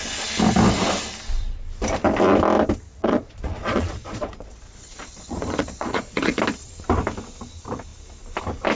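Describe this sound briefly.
Blue vinyl inflatable lilo squeaking and rubbing under a person's boots.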